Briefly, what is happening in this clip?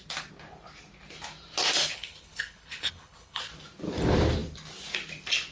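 Small cardboard box and clear plastic packaging being opened and handled: irregular crinkling and rustling with sharp clicks.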